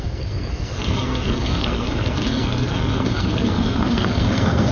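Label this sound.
flowing water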